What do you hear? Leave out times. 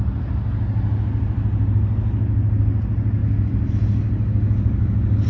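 An approaching BNSF EMD SD70ACe diesel locomotive with a coal train, its engine rumble steadily growing louder as it nears.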